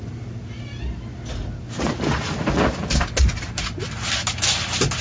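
A pet making soft cries, with rustling and shuffling in bedding that grows busier from about one and a half seconds in.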